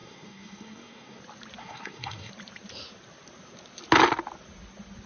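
A hand sloshing and splashing in shallow stream water while groping under leaves for snails. There is a run of small splashes around one and a half to two and a half seconds in, then one loud splash about four seconds in.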